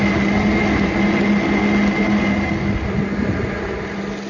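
Electric blender running steadily, a low hum with a high whine over it, stopping about four seconds in.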